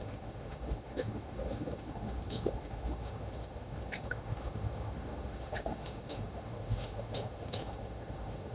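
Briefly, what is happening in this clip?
A person chewing and eating rice and fried fish by hand.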